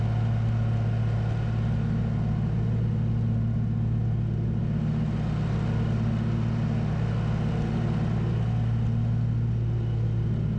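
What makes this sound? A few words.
lawn mower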